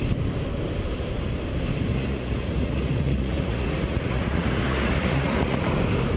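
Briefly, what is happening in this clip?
Wind rumbling on the microphone of a camera riding along on a bicycle at speed, with road noise underneath.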